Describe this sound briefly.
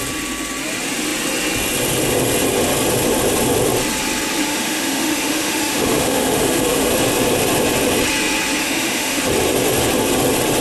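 Milling machine spindle running with a center drill cutting into a metal plate.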